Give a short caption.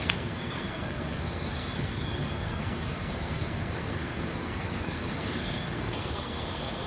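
Woodland ambience.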